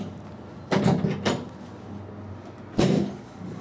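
Chiropractic drop table's pelvic drop section snapping down under the chiropractor's thrusts, four sharp clunks about a second apart, some with a quick double rattle. These are drop-technique adjustments to the left sacroiliac joint.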